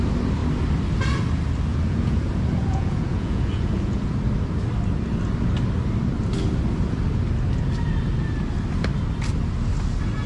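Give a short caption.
Steady low rumble of street traffic.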